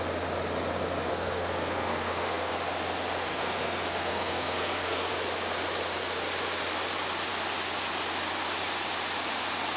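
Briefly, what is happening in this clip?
Sand dredge's engine and pump running steadily, a constant low hum under the loud rushing of sand-laden water pumped out through the discharge pipe.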